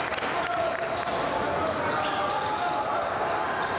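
Basketballs bouncing on a hardwood court, many short knocks, over a steady mix of overlapping voices, carrying the echo of a large sports hall.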